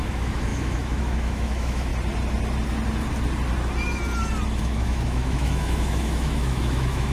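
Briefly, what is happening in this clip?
Road traffic passing on a city street with a steady low rumble of wind buffeting the microphone.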